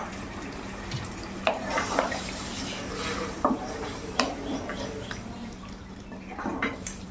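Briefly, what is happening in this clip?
Wooden spatula stirring freshly added water into a watery curry in a pan. Irregular wet sloshing and scraping, with light knocks of the spatula against the pan.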